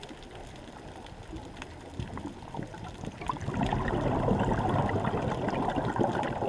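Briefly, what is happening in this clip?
Scuba regulator breathing heard underwater: long bubbling rushes of exhaled air alternating with short high hisses of inhalation through the demand valve, about four breaths.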